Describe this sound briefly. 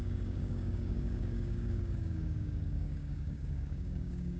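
Rotax 582 two-stroke engine of a Spectrum Beaver ultralight running throttled back on the landing approach, over heavy wind rumble on the strut-mounted microphone.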